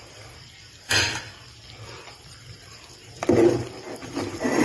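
Metal ladle working in a metal cooking pot of thick coconut-milk fish stew: a sharp clink against the pot about a second in, then a duller knock and some scraping near the end.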